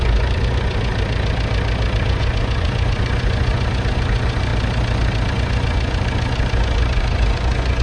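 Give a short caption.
1963 McCormick International B414 tractor's 2.5-litre four-cylinder diesel engine running steadily, with a strong low rumble.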